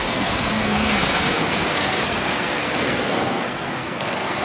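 Steady noise of surf breaking on the shore and wind on the microphone, with a brief faint whine about a second in that fits the electric motor of an RC truck.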